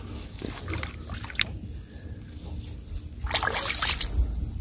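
Shallow pond water splashing as a carp is let go at the bank and kicks away, then water dripping and flicking off wet hands. The splashing comes in a burst of several splashes from about three and a half seconds in.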